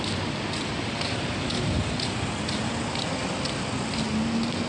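Footsteps of a person walking, about two steps a second, heard as light regular ticks over a steady street hiss and hum.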